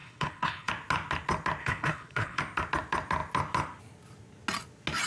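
Kitchen knife chopping fresh dill on a plastic cutting board. There is a steady run of about four sharp chops a second for roughly four seconds, then a short pause and a few scattered chops near the end.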